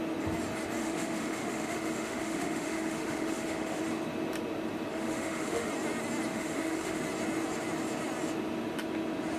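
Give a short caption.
CNC turning centre (lathe) running with its chuck spinning, a steady machine hum with two constant tones.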